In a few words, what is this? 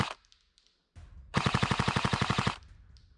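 airsoft gun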